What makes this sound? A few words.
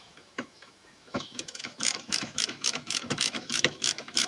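screwdriver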